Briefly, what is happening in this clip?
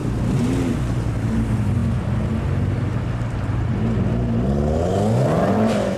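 Modified car engines running and pulling away, their pitch shifting with the throttle.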